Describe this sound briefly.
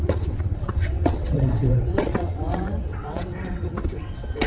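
Tennis rally on a hard court.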